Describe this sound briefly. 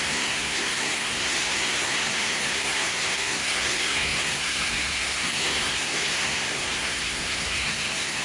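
Heavy downpour: a loud, steady hiss of rain.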